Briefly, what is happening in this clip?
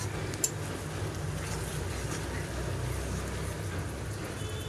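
Spiced masala frying in oil in a steel wok, a soft steady sizzle with a low hum underneath.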